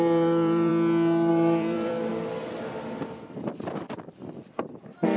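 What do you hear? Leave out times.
BC Ferries ship's horn sounding long, steady blasts with a rich chord of several tones.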